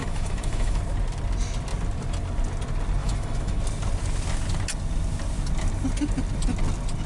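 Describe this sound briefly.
Cabin noise of a Renault Trafic van driving slowly on a rough, patchy road.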